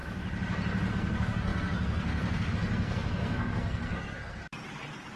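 Diesel shunter engine running with a steady low throb as it hauls two coaches past, dying away about four seconds in.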